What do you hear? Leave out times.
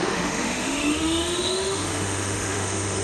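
Ace Micromatic CNC lathe running.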